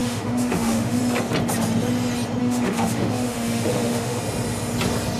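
Peterbilt log truck's diesel engine running steadily to drive the truck-mounted grapple loader, with a steady hydraulic whine and a few short knocks as logs are handled.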